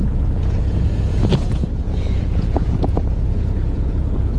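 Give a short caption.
Steady low rumble of a small fishing boat's engine with wind buffeting the microphone.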